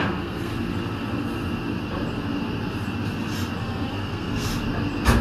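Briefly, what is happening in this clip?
Steady rumble and hum of a detachable eight-person pulse gondola cabin travelling on its haul rope out of the top station, heard from inside the cabin. A few sharp clunks break in.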